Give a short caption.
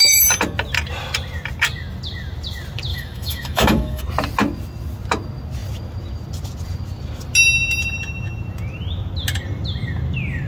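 Steel drum brake springs, adjuster cable and hardware clinking and jangling as they are handled and hooked onto the shoes of a 1995 Ford F150's rear drum brake. There are about a dozen sharp metal clinks, several of them briefly ringing.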